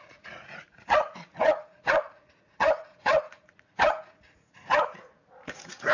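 Welsh corgi barking in about nine short, sharp, loud barks, each half a second to a second apart: excited barking at play, ready for the ball.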